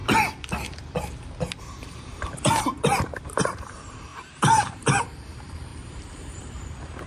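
A person coughing repeatedly in three short bouts of harsh coughs, the loudest about four and a half seconds in.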